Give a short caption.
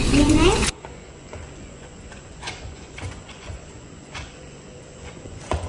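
Metal spoon scooping ice cubes into a drinking glass: a dense run of clinks and rattles of ice and spoon on glass, with a wavering, sliding pitched tone alongside.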